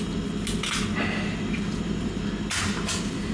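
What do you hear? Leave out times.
Irregular clicks, taps and scrapes of a chef's knife and an onion against a plastic cutting board as the onion is peeled with the knife.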